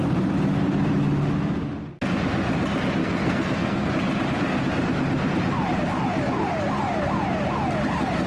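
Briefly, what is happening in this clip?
Antique tractor engines running hard on a dirt pulling track.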